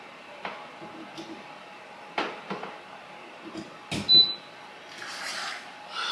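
Light knocks and clicks of things being moved and handled on a kitchen counter, the loudest a knock about four seconds in, with a short high beep as the air fryer is switched on.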